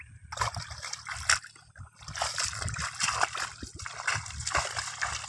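Shallow muddy water splashing and sloshing irregularly as a person wades through it and reaches into it with his hand, with a brief lull about one and a half seconds in.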